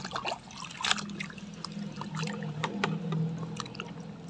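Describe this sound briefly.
Water splashing and sloshing in a plastic tub as a hand swishes and rubs muddy plastic toy vehicles clean, in many irregular splashes.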